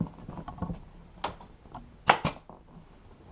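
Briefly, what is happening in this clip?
Pneumatic upholstery stapler driving 3/8-inch crown stainless staples through vinyl into a hard plastic seat base.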